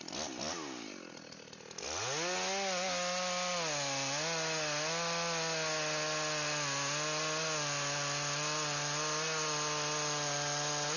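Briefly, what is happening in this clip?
Dolmar 7900 two-stroke chainsaw idling.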